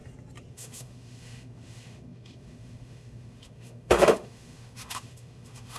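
Hands lifting a SCADAPack 334 controller out of its cardboard box: light rubbing, scraping and clicks of handling, with one loud thump about four seconds in.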